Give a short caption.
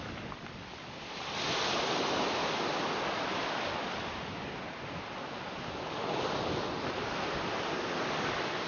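Small sea waves breaking and washing up a sandy beach.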